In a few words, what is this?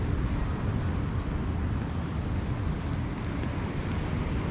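wind noise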